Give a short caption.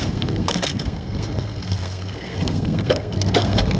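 Mountain bike ridden fast over rough dirt singletrack and gravel: tyres crunching on the ground and the bike rattling, with frequent sharp knocks from bumps, over a steady rush of wind on the microphone.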